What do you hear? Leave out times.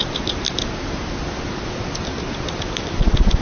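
Beaver gnawing wood from a tree trunk: faint rapid ticking of incisors scraping the wood with a couple of sharp clicks.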